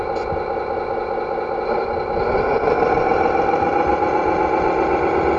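Simulated truck diesel engine from the sound module of a 1:7-scale RC 1950 Kenworth, running steadily, then rising in pitch and getting louder about two seconds in, as if throttling up.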